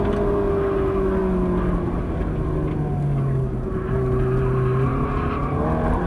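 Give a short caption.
Ferrari F430's V8 engine driven hard around a track, heard from inside the car.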